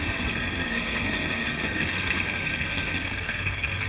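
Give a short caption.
Freight train rolling past close by: a steady rumble and clatter of steel wheels on rail with a high, steady squeal from the wheels.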